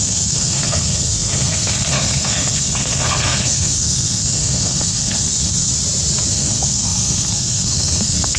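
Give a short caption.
Steady high-pitched drone of insects.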